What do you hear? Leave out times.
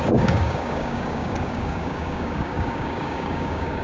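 Hino Profia heavy truck's diesel engine idling steadily.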